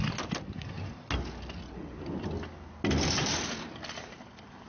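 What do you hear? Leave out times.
Stunt scooter knocking and rolling on a skate park ramp.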